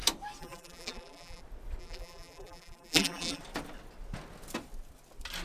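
Metal clanks and rattles from a livestock trailer's aluminium gate and panels, loudest about three seconds in and again near the end, over a steady low rumble of wind on the microphone.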